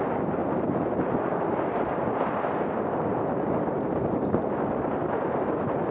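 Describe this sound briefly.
Steady rushing wind buffeting the microphone of a camera skiing downhill at speed, mixed with the hiss of skis running over packed snow.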